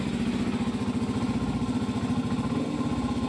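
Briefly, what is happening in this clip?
Yamaha WR250X's single-cylinder four-stroke engine idling through a freshly fitted FMF Q4 muffler, the quieter of FMF's models, hardly revved. Its note is steady.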